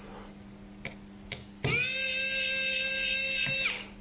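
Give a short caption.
A small electric tool motor whirring in three bursts.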